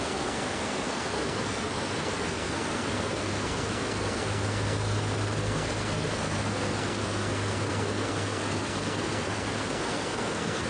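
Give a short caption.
River water rushing over boulders and through small rocky cascades, a steady, even rush.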